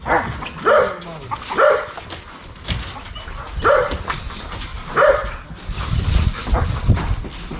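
A dog barking in single short barks, about seven of them spaced irregularly a second or more apart.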